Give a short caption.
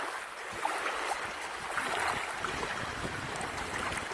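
Small waves lapping on the shore, with wind on the microphone: a steady wash and uneven low rumble.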